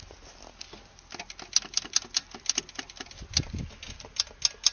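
A quick, uneven series of sharp clicks or ticks, about four to six a second, with a couple of dull low thumps about halfway through.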